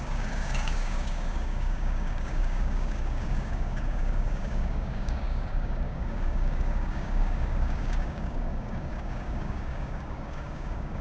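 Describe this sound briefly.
Steady low engine and tyre rumble inside the cabin of a Mahindra Bolero cruising along a highway.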